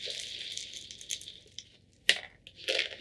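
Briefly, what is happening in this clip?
Dry pon, a mineral granular substrate, being poured and scattered into a plant pot, the granules hissing and rattling in several spells with small clicks.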